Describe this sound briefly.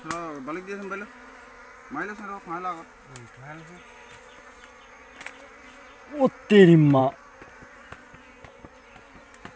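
Flying insects buzzing close to the microphone in several passes that swoop up and down in pitch.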